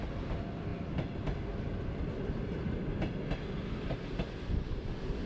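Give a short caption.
A ChS4T electric locomotive and its passenger coaches rolling past at close range.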